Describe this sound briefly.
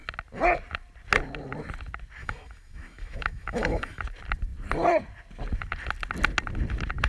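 Thumping and rubbing of a camera strapped to a walking animal's back.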